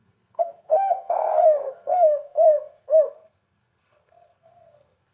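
Spotted dove cooing a 'kuk 3' call: a couple of quick notes, then a long, loud coo, then three short, separate coos. Fainter, softer coos come just before and after the call.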